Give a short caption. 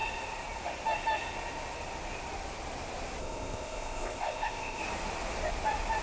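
Swans calling in flight: repeated honking calls, often overlapping, over a steady low rumble.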